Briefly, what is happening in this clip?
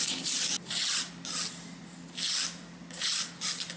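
Staedtler graphite pencil sketching on watercolour paper.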